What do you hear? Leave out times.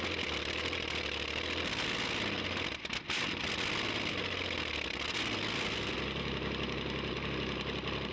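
Junkers L5 23-litre inline-six aircraft engine firing up.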